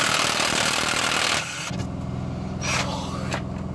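Impact wrench hammering in a fast rattle for about a second and a half, loosening nuts on a diesel engine's rocker assembly, then stopping suddenly. A steady low hum follows.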